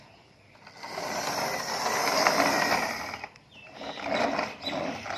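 Plastic toy dump truck rolled by hand across the floor, its wheels and gearing whirring in two long stretches.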